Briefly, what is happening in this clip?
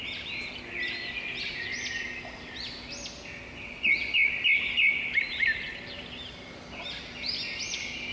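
Small birds chirping and twittering in repeated bursts of quick, high notes over a steady low hum.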